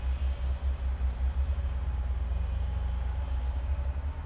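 Hydraulic excavator's diesel engine running steadily under load as it works, a low pulsing rumble. A sharp clank comes right at the very end.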